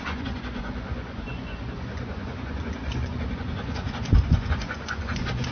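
Thinning shears snipping the fur around a golden retriever's paw, small quick clicks that come thicker in the second half, while the dog pants. A dull thump about four seconds in.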